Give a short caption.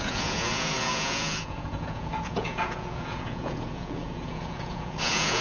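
Electric power drill: a stretch of clattering and scraping with two short bursts of hiss.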